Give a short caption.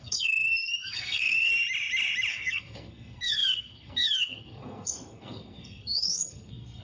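Sulawesi myna (raja perling) singing a varied, loud series of sharp whistles that sweep up and down.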